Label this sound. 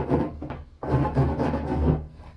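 rasp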